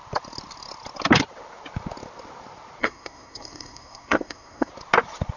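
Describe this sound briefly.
Hands patting and pressing a stack of thin baklava dough rounds on a wooden table: a handful of short, sharp taps over near silence.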